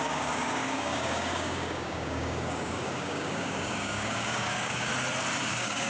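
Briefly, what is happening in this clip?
Fire trucks' engines revving and pulling away as they drive past one after another, with road noise.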